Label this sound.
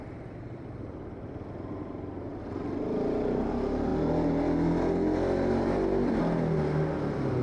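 vehicle engine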